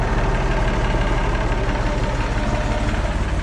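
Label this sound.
tractor engine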